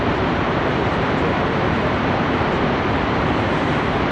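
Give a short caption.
Steady, loud rush of Niagara Falls' water pouring over the crest, a dense unbroken noise that never lets up.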